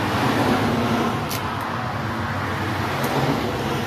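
Rushing noise of passing road traffic that swells in the first second or so and then stays steady, over a low engine hum.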